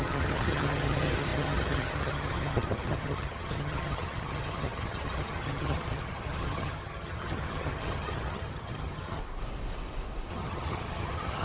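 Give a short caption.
Ford Crown Victoria Police Interceptor's 4.6-litre V8 heard from inside the cabin while driving.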